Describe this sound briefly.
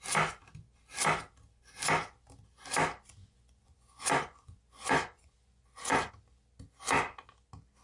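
Victorinox 8-inch chef's knife chopping carrots on a wooden cutting board, each stroke a sharp knock of the blade through the carrot onto the wood.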